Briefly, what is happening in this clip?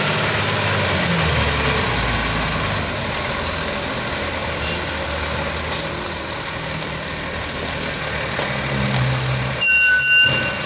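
Diesel engine of a 2008 Freightliner M2 106 rear-load garbage truck running as the truck drives past and turns on wet pavement.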